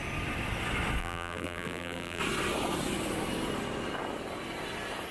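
Wind rushing over the microphone and the drone of a motorbike moving through city traffic, heard from the back seat. It swells about half a second in and eases off over the last couple of seconds.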